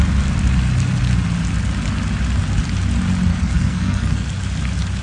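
Land Rover Discovery Td5's five-cylinder turbodiesel engine running steadily at low revs as the vehicle drives off through mud, with an even hiss over it. It fades a little near the end as it moves away.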